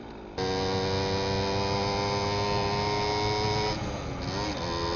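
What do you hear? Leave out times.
Simson S51 moped's two-stroke single-cylinder engine under way on the ride, the revs climbing steadily as it pulls through a gear.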